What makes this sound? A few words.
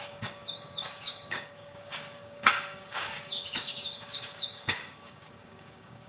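pickaxe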